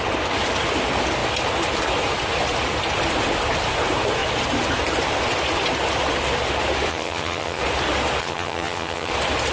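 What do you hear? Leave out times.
Rain falling steadily, an even patter with scattered small drop ticks.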